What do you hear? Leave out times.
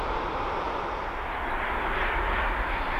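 Airliner jet engines close by: an Airbus A320 landing, with a thin whine that falls slightly in pitch over a loud, steady rumble and roar.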